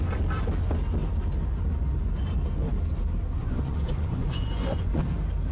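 Loud, steady low rumble of a moving road vehicle heard from inside, with scattered clicks and rattles.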